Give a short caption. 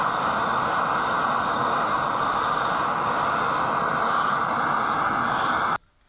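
Gas blowtorch flame burning with a steady hiss while it heats a bolt in a metal engine bracket.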